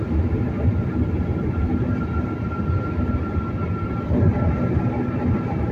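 Steady road noise from inside a car cruising at highway speed: a continuous low rumble of tyres on concrete pavement and the engine.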